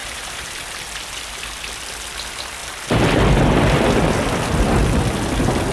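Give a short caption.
A steady hissing noise.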